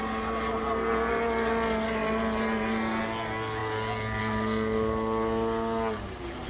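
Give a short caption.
Engine of a large 120-inch Bushmaster radio-controlled model airplane running steadily in flight, propeller droning.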